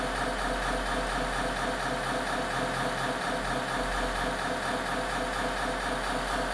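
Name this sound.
RC engine sound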